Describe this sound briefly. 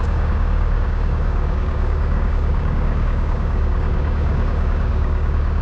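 Single-engine light aircraft's piston engine and propeller idling steadily just after start, heard from inside the cockpit.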